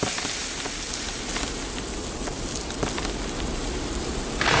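Steady crackling noise with scattered faint ticks, and a short, louder swell of noise near the end.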